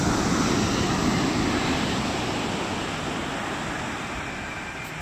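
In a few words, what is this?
wind and surf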